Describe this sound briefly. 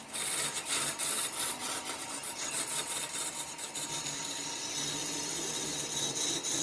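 Hand-held turning tool cutting a spinning wooden spindle on a wood lathe: a continuous scraping hiss of shavings being peeled off, broken by many short gaps where the tool eases off, over a steady hum from the running lathe.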